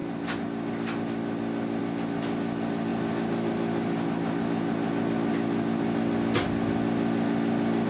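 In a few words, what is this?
machine hum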